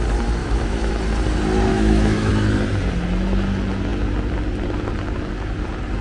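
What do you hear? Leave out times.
Traffic and rain on a wet city street.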